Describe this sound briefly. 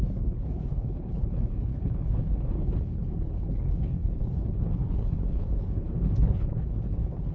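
Car driving on a snow-covered road, heard from inside the cabin: a steady low rumble of engine and tyre noise, with a few faint clicks now and then.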